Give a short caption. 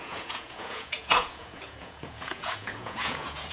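Folding stem of a Bike Friday tikit folding bicycle being unfolded and handled: a series of sharp metallic clicks and knocks.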